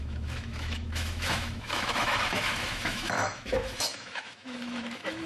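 Plastic produce bags rustling and crinkling as lettuce and green peppers are unwrapped and handled on a kitchen counter, with scattered clicks and a sharp clink about three seconds in.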